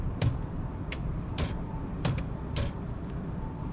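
Motorhome entry door latch and handle clicking and rattling, about five sharp clicks spread over a few seconds, as the door is worked open.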